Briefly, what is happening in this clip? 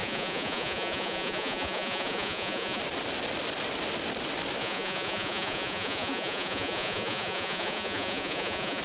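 Loud, steady wind rush over an onboard camera microphone on a motorcycle riding at speed.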